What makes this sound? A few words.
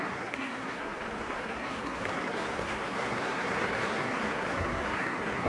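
applause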